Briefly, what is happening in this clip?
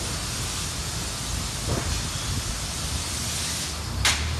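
Bus assembly plant machinery as an overhead crane hoist carries a school bus body.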